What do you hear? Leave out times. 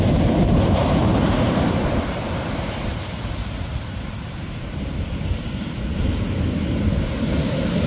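Ocean surf breaking on a beach.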